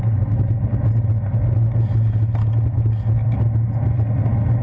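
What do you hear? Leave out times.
Loud, steady rumble of wind and road vibration on a handlebar-mounted GoPro Hero 2 as a bicycle rides over wet pavement.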